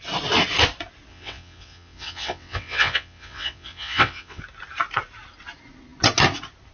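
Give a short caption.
A bone folder rubbed firmly along the folds of cardstock panels to burnish them: a series of scraping strokes, with paper handling and a few sharp clicks between them.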